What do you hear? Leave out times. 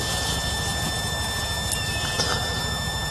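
A few faint, soft scuffs of a paintbrush working oil paint on a palette, over a steady low outdoor rumble.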